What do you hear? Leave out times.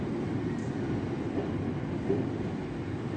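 Freight train of car-carrier wagons rolling past along the platform: a steady rumble of wheels on rail.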